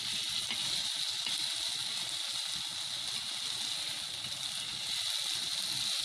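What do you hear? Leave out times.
Spice-coated okra sizzling in oil on a flat iron tawa, a steady frying hiss.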